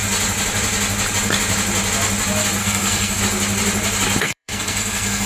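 Steady background hum with a few light metallic clicks and knocks as a car's rack-and-pinion steering rack is handled, the sharpest clink coming near the end.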